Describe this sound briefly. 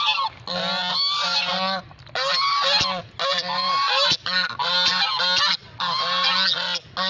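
Several white domestic geese honking over and over, their short calls overlapping in quick succession with only brief breaks.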